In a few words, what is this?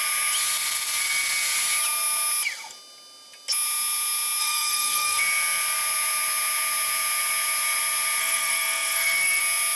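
milling machine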